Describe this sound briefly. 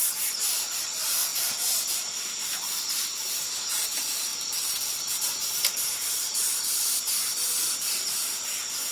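Night-time insect chorus of crickets: a steady high-pitched trilling with fine rapid pulsing.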